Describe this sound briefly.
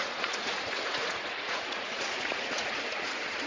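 Small shallow river running over riffles: a steady sound of flowing water.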